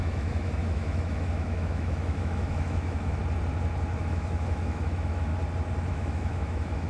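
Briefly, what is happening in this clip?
Diesel-electric locomotive No. 4007, an Alsthom of the State Railway of Thailand, idling with a steady deep drone.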